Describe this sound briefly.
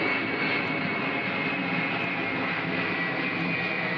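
A four-engine jet transport plane flying overhead.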